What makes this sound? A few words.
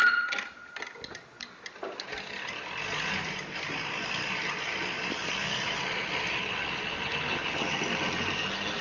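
utility vehicle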